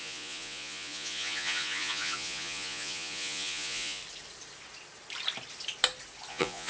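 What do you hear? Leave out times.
Kitchen tap running through a flexible hose into a stainless steel bowl of tuna eyes. A few sharp splashes and knocks come first.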